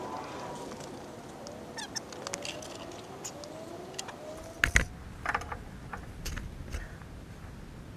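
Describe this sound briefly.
Sharp metallic clinks and knocks from hand tools and steel hitch parts being handled, scattered irregularly.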